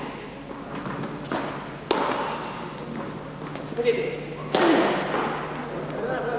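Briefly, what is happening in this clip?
Padel rally.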